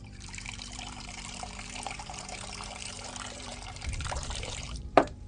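Liquid pouring steadily into a ceramic bowl for about four and a half seconds, then a single sharp knock about five seconds in.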